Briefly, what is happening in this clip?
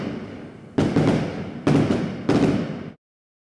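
Fireworks exploding in a street.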